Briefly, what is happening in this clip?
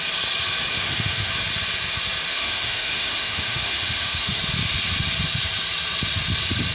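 Steam hissing steadily from GWR Modified Hall 4-6-0 steam locomotive 6960 Raveningham Hall standing with its train, an even high hiss throughout.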